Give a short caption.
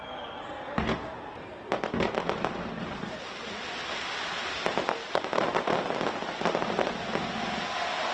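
Fireworks exploding.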